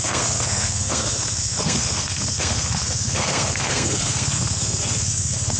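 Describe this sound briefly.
Steady high-pitched insect drone, with brief rustles of dry leaves.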